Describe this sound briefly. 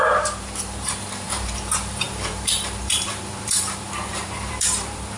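Close-up eating sounds: a man chewing rice and fried fish.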